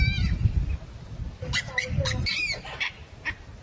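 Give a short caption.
Baboons calling.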